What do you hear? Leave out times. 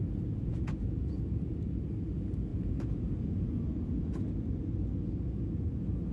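Steady low rumble of airliner cabin noise on the approach to landing: jet engines and rushing air heard from a window seat, with a few faint ticks.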